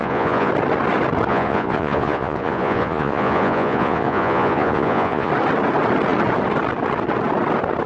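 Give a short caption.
Storm-force wind buffeting the microphone in a loud, unbroken rush, mixed with the noise of heavy surf breaking on the beach.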